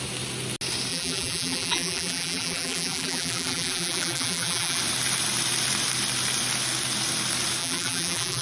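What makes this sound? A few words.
frying meat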